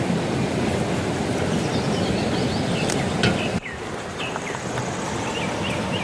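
Steady rush of a flowing river with a few short bird chirps in the second half and two sharp clicks a little past the middle.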